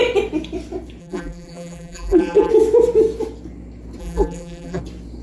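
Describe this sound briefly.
Two bursts of giggling laughter, each a quick run of pulsed 'ha' sounds.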